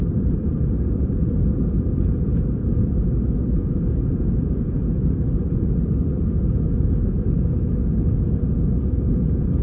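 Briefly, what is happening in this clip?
Airbus A319's CFM56-5B turbofan engines heard from inside the cabin.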